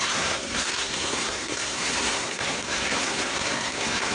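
Clear plastic cereal-box liner bag crinkling as it is opened and handled, with dry bran cereal shifting inside, a continuous rustle with a few sharper crackles.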